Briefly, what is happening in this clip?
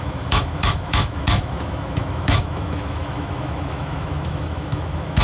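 Lemongrass stalks being bruised with the flat of a large kitchen knife on a cutting board.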